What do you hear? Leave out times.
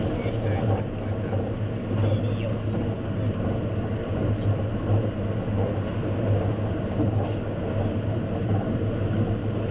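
Running noise of a JR East E257-series limited express electric train at speed, heard from inside the passenger car: a steady rumble of wheels on rail under a constant low hum.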